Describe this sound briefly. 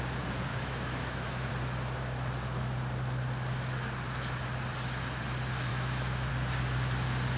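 Steady outdoor noise with a few sharp clicks and knocks as camp gear is handled and the wood fire pops.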